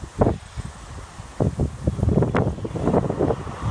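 Wind buffeting the microphone in uneven gusts, a low rushing noise that rises and falls throughout.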